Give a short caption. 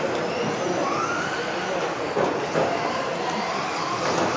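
Several radio-controlled racing cars running laps together, their electric motors whining in pitches that rise and fall over and over as the cars accelerate and brake.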